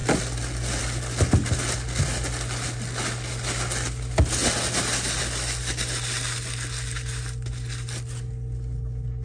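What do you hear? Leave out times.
White packing wrap crumpled and rustled by hand as a jewellery package is unwrapped.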